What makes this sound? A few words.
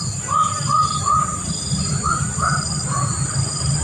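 bird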